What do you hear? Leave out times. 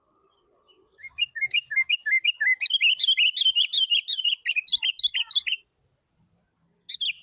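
Sooty-headed bulbul (kutilang) singing loudly.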